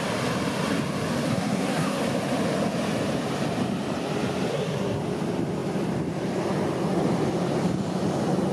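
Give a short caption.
Ocean surf.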